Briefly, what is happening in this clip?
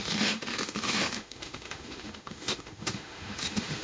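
Gift wrapping paper being torn and crinkled as a present is unwrapped.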